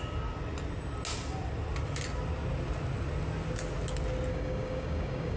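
An egg struck once, sharply, against the rim of a glass bowl to crack it, followed by a few lighter clicks of shell being handled. A steady low hum runs underneath.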